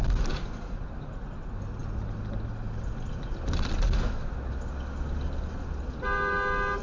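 Road and engine noise from a truck driving at highway speed, with two heavy thumps, one just after the start and one about three and a half seconds in. Near the end comes a short two-note vehicle horn blast.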